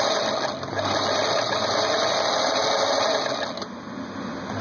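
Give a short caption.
Singer 221 Featherweight sewing machine running in bursts of free-motion stitching with a darning foot, stopping briefly several times. Its pitch rises as it gathers speed after each pause.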